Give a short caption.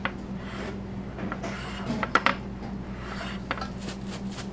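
Metal spoon scraping and clinking against a square metal Detroit-style pizza pan as tomato sauce is spread over the crust.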